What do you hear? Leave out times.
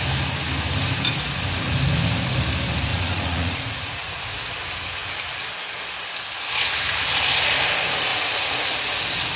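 Batter-coated nendran plantain slices frying in hot coconut oil in a pan.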